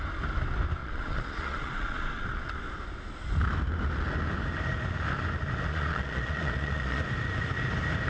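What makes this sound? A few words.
wind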